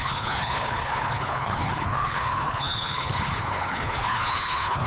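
Echoing din of a large volleyball tournament hall: ball contacts and bounces from the courts over a steady murmur of crowd chatter. Thin high referee whistles sound a few times from the surrounding courts.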